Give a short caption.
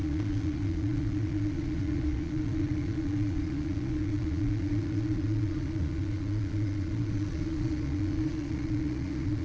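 Steady cabin drone of a Boeing 767-300ER taxiing, with its engines at idle.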